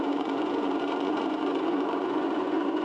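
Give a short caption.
Titan truck wheel polishing machine running: its electric motors and turning work table give a steady mechanical hum with several held tones over a whirring noise.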